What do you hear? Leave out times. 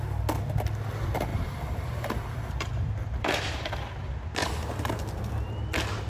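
Skateboard wheels rolling on hard ground.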